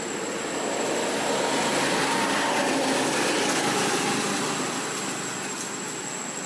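A vehicle passing by: its broad engine and road noise swells to its loudest about three seconds in, then fades away.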